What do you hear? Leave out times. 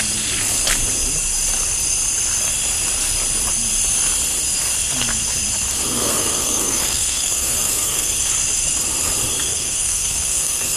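Steady high-pitched chorus of night insects in a tropical forest, several constant shrill layers droning together.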